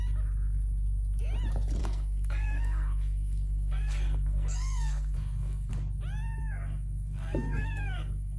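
Young kitten meowing repeatedly: about eight short, high-pitched meows, each rising then falling in pitch, a second or so apart.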